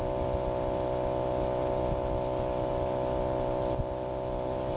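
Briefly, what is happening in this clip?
Vintage moped's small two-stroke engine running under way.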